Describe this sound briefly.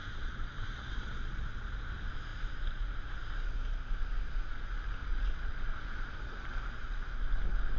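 Wind buffeting a rider-mounted camera's microphone and water rushing under a rider towed at speed behind a jet ski.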